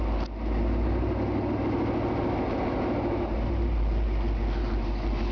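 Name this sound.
truck engine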